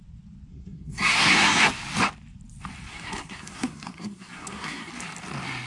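Water sprayed onto a helmet visor to test its rainproof film: a loud hissing burst of spray about a second in, a short second burst just after, then a steadier spattering of water with scattered droplet ticks.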